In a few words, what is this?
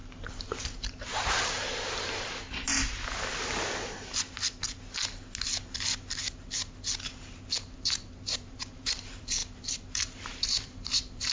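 barber tool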